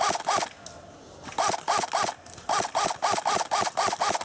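Airsoft rifle firing rapid shots in four short strings, about six a second, each shot a sharp clack with a brief ring.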